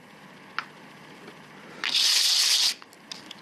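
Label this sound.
sanding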